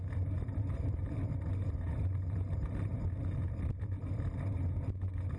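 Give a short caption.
Loud, steady low rumble of a bicycle riding through city traffic, picked up by a seat-post-mounted GoPro Hero 2: road vibration and wind on the camera housing, with motor traffic running underneath.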